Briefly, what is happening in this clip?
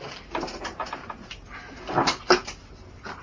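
Irregular clicks, knocks and rattles of plastic RC truck chassis parts and hand tools being handled as a Traxxas X-Maxx is taken apart by hand on a wooden workbench.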